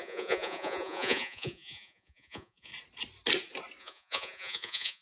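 A small wooden fingerboard deck being handled: a rubbing scrape lasting about a second and a half, then a scattering of light wooden clicks and knocks.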